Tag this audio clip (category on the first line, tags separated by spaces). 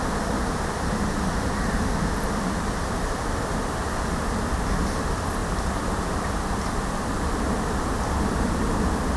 Soundscapes > Nature
field-recording phenological-recording meadow raspberry-pi natural-soundscape alice-holt-forest nature soundscape